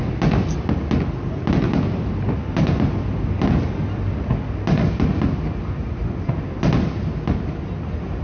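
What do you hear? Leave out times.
Aerial firework shells bursting: dozens of sharp bangs in quick, irregular succession over a steady low rumble.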